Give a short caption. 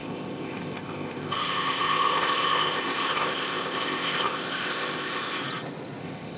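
Twist drill cutting into a collet blank's back end on an Atlas 10-inch lathe, giving a thin steady whine over the running of the lathe.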